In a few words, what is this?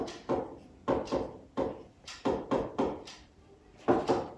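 tapping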